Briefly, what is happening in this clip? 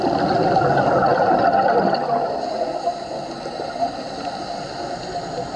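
Underwater sound of a scuba diver breathing out through a regulator.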